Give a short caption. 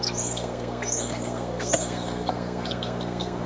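High-pitched chirping and chittering calls of eagles at the nest.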